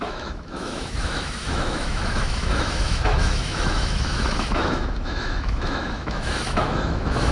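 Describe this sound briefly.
Mountain bike descending a rough dirt trail at race speed: tyres rolling over dirt and pine needles, the frame and drivetrain clattering with constant sharp clicks and knocks over the bumps, over a steady low rumble.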